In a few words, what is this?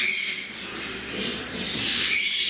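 parrot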